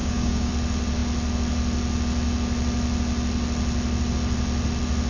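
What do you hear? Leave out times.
Steady electrical hum with a faint high whine over even hiss, with no other sound: the noise floor of a silent film's video transfer.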